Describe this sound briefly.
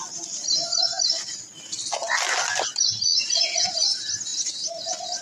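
Dry red dirt lumps crushed and crumbled by hand in a metal bowl: gritty crunches and falling powder.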